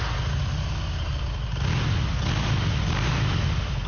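The 2019 Arch KRGT-1's S&S V-twin engine running loud just after being started, with a few brief swells in loudness.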